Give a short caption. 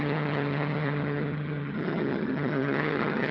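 Monster trucks' supercharged V8 engines revving hard and racing, loud throughout.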